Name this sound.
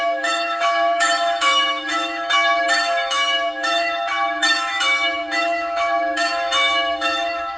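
church bell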